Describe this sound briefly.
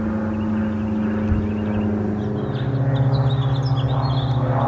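Propeller aircraft engines droning overhead.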